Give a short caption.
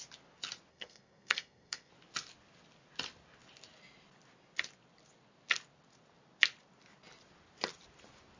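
Bolani dough being mixed and kneaded by hand in a plastic basin.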